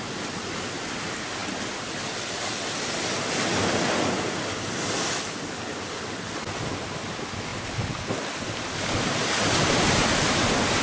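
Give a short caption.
Storm-driven sea waves crashing and surging onto the shore in a strong gale.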